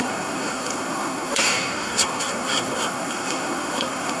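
A blade cutting and prying at the seam of a Renault Megane 2 plastic keycard: a few faint ticks and clicks of the plastic, with one sharper click about one and a half seconds in.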